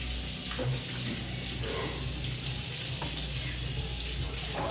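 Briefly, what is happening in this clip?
Kitchen faucet running into a stainless steel sink while dishes are washed by hand, a steady rush of water with a few light knocks of dishware.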